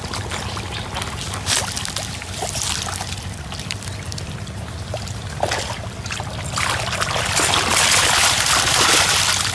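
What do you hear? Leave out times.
Water splashing and pouring off a cast net as it is hauled out of the water by hand, coming in surges with each pull.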